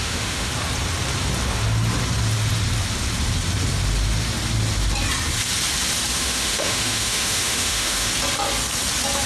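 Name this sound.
frying food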